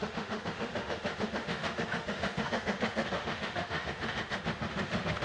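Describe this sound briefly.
Steam locomotive working hard with a fast, even exhaust beat as it hauls its coaches, growing steadily louder as it draws nearer.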